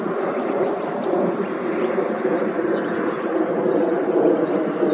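Outdoor dawn ambience: a steady hum of background noise with a few faint, brief high bird chirps.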